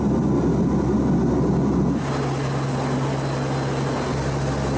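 Turboprop engines of a P-3 Orion droning steadily, heard from inside the cockpit. About two seconds in the sound shifts to a steady low hum with more hiss.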